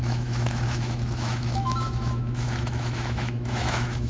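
Plastic courier mailer and bubble wrap rustling and crinkling as a bubble-wrapped tablet is handled and slid out of the slit-open pouch, with a steady low hum underneath.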